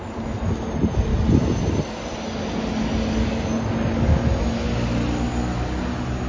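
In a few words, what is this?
bus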